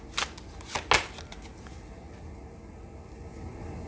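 A tarot deck being shuffled by hand, with a few sharp card snaps in roughly the first second, then only a faint low room hum.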